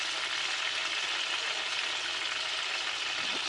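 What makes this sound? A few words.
searing meat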